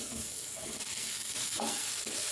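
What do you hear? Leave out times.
Sliced green and red chillies going into hot oil in a kadai and sizzling steadily, while a wooden spatula stirs them with scrapes and short knocks against the pan.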